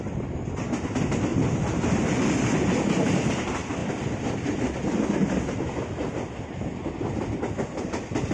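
A passenger train running through the rail yard, heard from on board: steady rumble of the coach wheels on the track with rapid clickety-clack over rail joints and points, louder from about a second in.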